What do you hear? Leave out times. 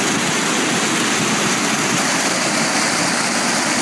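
Fast white water rushing and churning past a concrete wall, a steady loud, even rush of water.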